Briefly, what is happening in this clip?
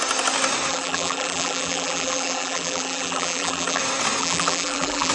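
Electric mixer motor running at a steady speed, beating butter and brown sugar together (creaming).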